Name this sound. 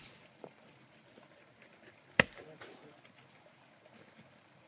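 hoe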